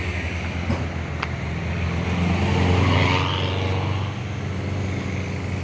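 Truck engine running steadily while driving, with road and wind noise, heard from the open cargo bed; it swells louder about three seconds in.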